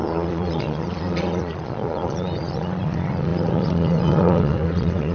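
Outdoor ambience: a steady low hum under a rushing noise, with faint short chirps and ticks above it, growing slightly louder toward the end.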